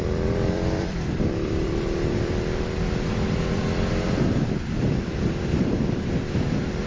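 Harley-Davidson Street Rod's 750 cc V-twin accelerating on the road, its pitch climbing, dropping at an upshift about half a second in, then climbing again. Wind rushes over the rider's microphone underneath.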